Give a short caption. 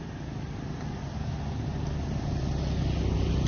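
A motor vehicle engine running as a steady low hum.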